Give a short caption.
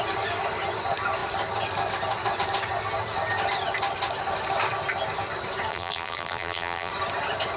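Chalk scraping and squeaking on a chalkboard as lines are drawn.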